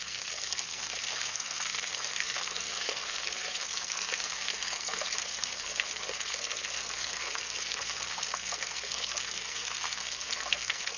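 Water trickling and running steadily over rocks in a small stream, an even splashing hiss.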